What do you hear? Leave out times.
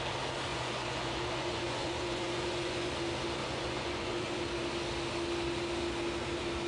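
Boeing 787 airliner's turbofan engines at taxi idle.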